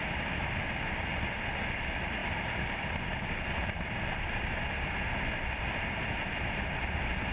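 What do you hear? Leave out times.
1964 Chevrolet C-10 pickup driving at a steady cruising speed, its engine and tyre noise heard through heavy, steady wind rush over a camera mounted on the outside of the cab.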